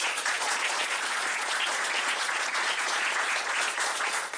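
Audience applauding: dense, steady clapping from many people that starts all at once.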